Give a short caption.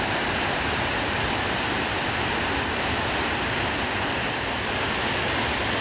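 Steady, unbroken rushing roar of a tall mountain waterfall crashing down onto rocks.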